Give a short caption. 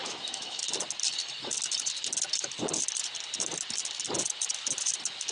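Rattling and clicking from a BMX ride over a packed-dirt track.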